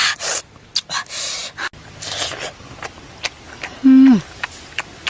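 Ripe jackfruit flesh being pulled apart and eaten: wet, hissing tears and smacks, scattered clicks of chewing, and a short hummed 'mm' about four seconds in that falls in pitch at its end and is the loudest sound.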